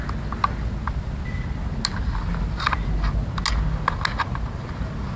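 Wooden sliding puzzle toy clicking and knocking as a dog noses and paws at the slider, about half a dozen sharp, irregular clicks a second or so apart.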